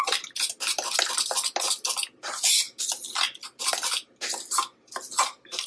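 Metal spoon stirring a thick powdered-sugar glaze in a glass measuring cup, scraping and clinking against the glass in quick, uneven strokes, several a second.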